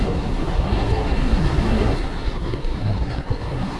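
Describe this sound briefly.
Motorcycle on the move at road speed: engine running with a dense, steady rush of wind and road noise.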